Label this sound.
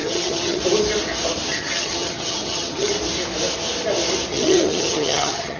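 hand sanding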